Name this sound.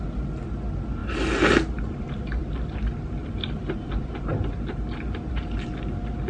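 eating noodles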